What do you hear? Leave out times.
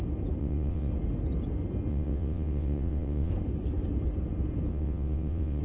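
Steady low rumble of a jet airliner's engines and airframe heard from inside the passenger cabin as the aircraft moves on the ground, with a faint steady whine above it.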